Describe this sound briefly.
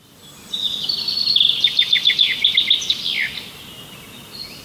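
Birds singing over a faint steady outdoor background, fading in after a moment of silence.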